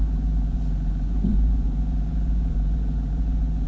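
A steady low hum with a buzz of evenly spaced overtones, unchanging throughout.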